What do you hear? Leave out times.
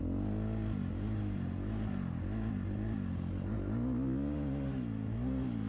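Dirt bike engine running under load on a race course, revving up and down over and over.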